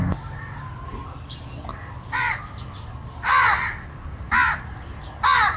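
A crow cawing five times, the calls starting about two seconds in and coming roughly a second apart, the last two close together.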